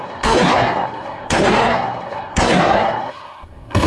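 Gunfire: three loud single shots about a second apart, each dying away, then a rapid burst of automatic fire starting near the end.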